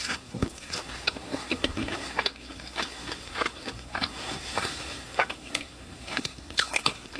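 Biting into and chewing a panko-crusted fried chicken cutlet (chicken katsu): a bite at the start, then irregular crunching as it is chewed.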